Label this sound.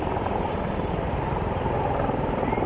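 helicopter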